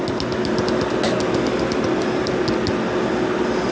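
Light, quick fingertip taps on a container of grated cheese to shake it out over the dish: a fast run of clicks at first, one sharper tap just over a second in, then a few sparse taps about two and a half to three seconds in. A steady low hum runs underneath.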